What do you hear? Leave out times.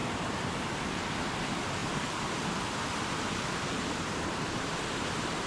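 Small mountain waterfall cascading over boulders: a steady, even rush of water.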